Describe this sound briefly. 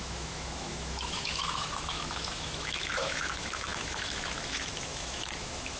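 Coffee poured from a glass coffee-maker carafe into a ceramic mug.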